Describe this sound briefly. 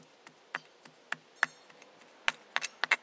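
Shovel blade scraping and knocking on an asphalt court as caked dirt and grass are pried up: many short clicks and scrapes.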